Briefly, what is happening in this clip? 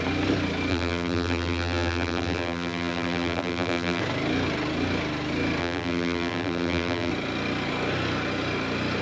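Small single-cylinder motorcycle engine running under way, with road noise.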